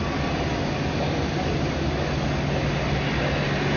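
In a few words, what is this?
bus engine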